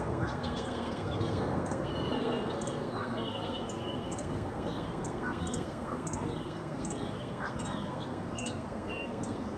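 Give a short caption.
Birds chirping and calling over a steady outdoor background hiss.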